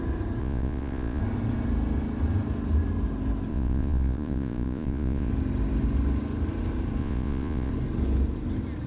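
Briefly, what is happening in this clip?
An ATV's engine runs steadily while riding, with low rumble from wind on the microphone.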